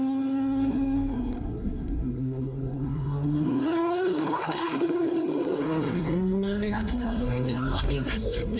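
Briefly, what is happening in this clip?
Supercar engines accelerating hard in a roll race, the note climbing in pitch and dropping back at each upshift several times over.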